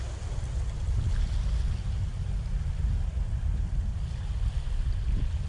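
Wind rumbling on the microphone over waves washing and splashing against the breakwater's rocks.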